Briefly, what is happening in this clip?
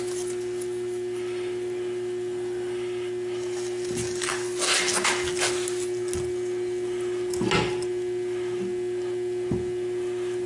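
Light clanks and scrapes of a cast-iron Ingersoll Rand 242 compressor cylinder being handled against the crankcase flange and its fiber gasket.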